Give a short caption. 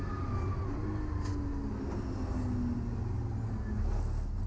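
BMW E30's swapped-in S54 3.2-litre straight-six accelerating hard, heard from inside the cabin.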